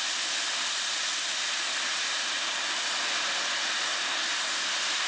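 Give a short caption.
Steam locomotive 60019 Bittern, an LNER A4 Pacific, standing with its safety valves blowing off: a loud, steady roar of steam, the sign of a boiler at full pressure.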